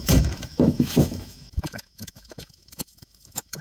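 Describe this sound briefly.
Cable cutters snipping through the RV's incoming shore power cable.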